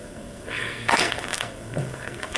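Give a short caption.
Small objects being handled in a quiet room: a few separate sharp clicks and light knocks.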